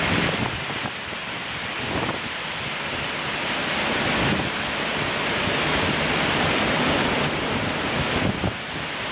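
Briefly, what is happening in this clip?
Storm wind gusting hard through birch and other leafy trees, a loud, fairly steady rush of thrashing leaves and branches, with wind buffeting the microphone.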